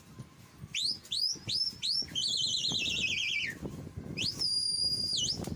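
Pigeon flyer whistling to the flock overhead: five short upward-sweeping whistles, then a warbling trill that slides down in pitch, then one long steady high whistle near the end. Under the whistles runs a rough flapping noise from cloth flags being waved.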